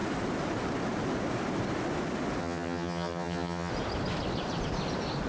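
Steady rushing of a small river flowing over rocks, with faint rapid bird chirping high above it in the second half.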